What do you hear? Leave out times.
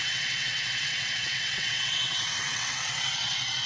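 Cummins diesel engine idling on a cold start, a steady low pulsing run with a high steady whistle over it, the turbo whistling.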